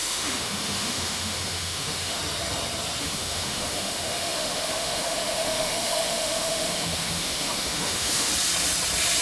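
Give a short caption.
Steam hissing steadily from the Romney, Hythe & Dymchurch Railway's No. 8 Hurricane, a 15-inch-gauge 4-6-2 steam locomotive in light steam. The steady hiss is broken by four louder blasts of steam from the open cylinder drain cocks.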